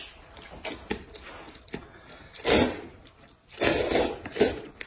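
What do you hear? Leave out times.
A person slurping noodles from a bowl of soup: several loud sucking slurps, with a few short clicks between them.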